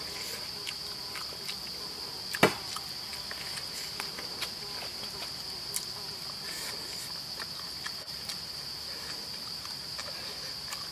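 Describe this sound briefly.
Steady high-pitched insect chorus.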